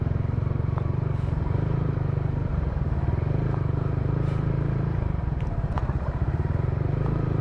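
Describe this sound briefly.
Motorcycle engine running steadily while under way, with a strong, even low rumble and a faintly wavering engine note.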